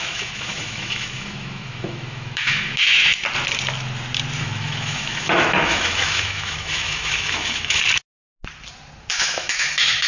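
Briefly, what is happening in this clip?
Ice cubes clinking and clattering in a plastic basin as a hand rummages through fish packed in ice.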